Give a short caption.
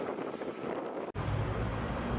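Outdoor noise at a burning overturned semi truck: a steady rushing hiss throughout.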